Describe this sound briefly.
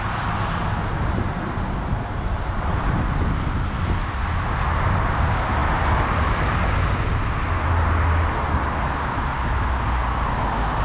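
Steady street traffic: cars passing on a wet road, with a low rumble underneath.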